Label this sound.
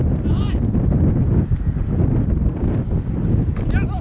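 wind, shouting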